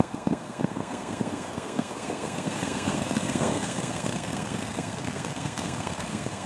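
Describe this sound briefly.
Short Circuit fountain firework burning.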